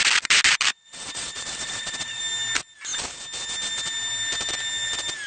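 Bench grinder grinding metal, a harsh rasp with a steady high whine over it. It breaks off twice briefly and stops abruptly near the end.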